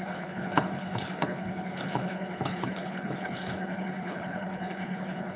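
Fingers squishing and picking through rice and cooked vegetables on a plate, with wet mouth sounds of chewing and a scatter of small clicks, mostly in the first half. A steady low hum runs underneath.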